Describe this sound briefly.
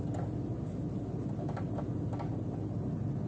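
A steady low hum.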